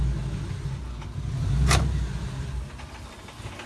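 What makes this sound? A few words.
car engine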